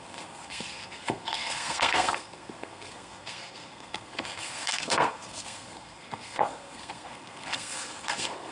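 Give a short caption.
Pages of a large hardcover art book being turned by hand.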